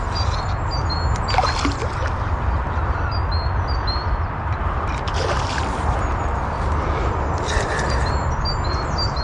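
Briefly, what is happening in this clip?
A hooked fish splashing and thrashing at the surface a few times while being reeled in, over a steady low rumble and hiss. A small bird sings repeated short high chirps.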